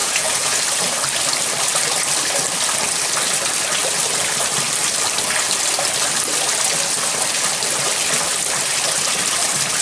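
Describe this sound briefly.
Water pouring steadily into a plastic basin and overflowing its rim, splashing and trickling down onto a board.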